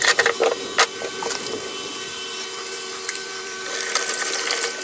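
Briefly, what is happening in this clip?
Metal vise parts being handled on a workbench: repeated clicks and knocks of parts and tools.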